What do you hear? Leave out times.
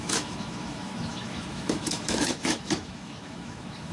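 Fingers picking and scratching at the tape and plastic packing-slip pouch on a cardboard shipping box, making scattered clicks and taps in two short clusters.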